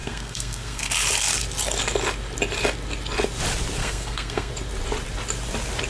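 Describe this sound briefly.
Close-miked crunchy bites and chewing of breaded Korean fried twigim, with a handful of louder crunches spread through and small crackles between them. A steady low hum sits underneath.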